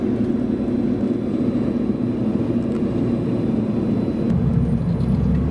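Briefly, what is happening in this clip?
Heavy tractor's diesel engine heard from inside the cab while it drives over and compacts chopped maize on the silage clamp.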